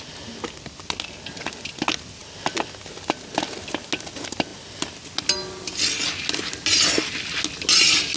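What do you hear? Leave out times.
Popcorn kernels popping in a covered pot.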